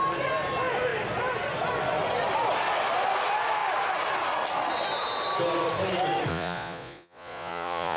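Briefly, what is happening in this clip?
Crowd of spectators in an indoor arena, many voices shouting and talking over one another.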